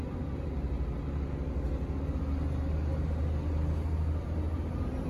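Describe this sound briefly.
Mercedes-Benz O405NH city bus heard from inside the cabin while driving: a steady low engine drone with road noise.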